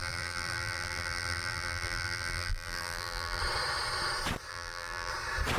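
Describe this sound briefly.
Loud rushing hiss of air flowing through a pressurised spacesuit and its helmet, with knocks and rubbing as the suit moves.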